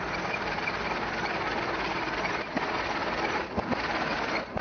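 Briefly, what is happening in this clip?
Farm tractor engine running steadily as its tyre rolls over balloons and toys.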